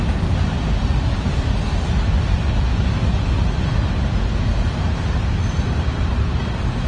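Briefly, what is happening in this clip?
Freight train's cars rolling past at a distance: a steady low rumble, without a break.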